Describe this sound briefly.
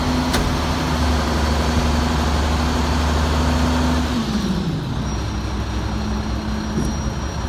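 A Mack MR garbage truck's diesel engine is held at raised revs to drive the hydraulics of its Leach rear-loader packer.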